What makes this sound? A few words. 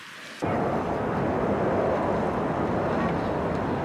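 rumble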